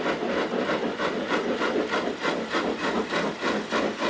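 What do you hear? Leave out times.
Two steam locomotives double-heading a passenger train, working hard with rapid, regular exhaust beats and hissing steam.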